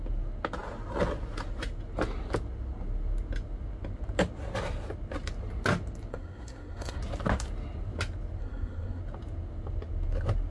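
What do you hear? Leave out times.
Utility knife cutting and picking at packing tape and plastic wrap on a parcel: irregular sharp clicks and taps.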